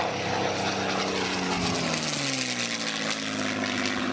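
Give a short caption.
Two-seat Spitfire TR9's Rolls-Royce Merlin V12 and propeller passing overhead.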